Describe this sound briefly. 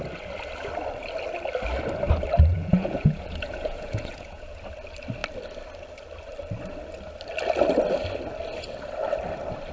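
Muffled underwater sound through a submerged camera: water moving and gurgling around the housing, with a steady hum in the background.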